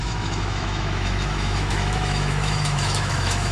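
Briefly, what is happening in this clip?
Massey Ferguson tractor's diesel engine running steadily while pulling a grass harrow and seed broadcaster across a field.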